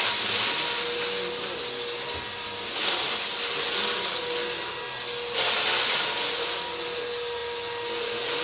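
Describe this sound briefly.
Bissell Helix Turbo upright vacuum running with a steady motor whine while sucking up confetti from carpet. A crunchy, crackling hiss of debris rattling up into the machine swells and fades as the vacuum is pushed into the pile and pulled back.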